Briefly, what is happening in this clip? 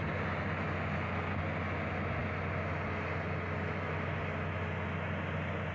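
LiuGong B160C crawler bulldozer's diesel engine running steadily under load as it pushes soil with its blade. The sound gradually fades as the dozer moves away.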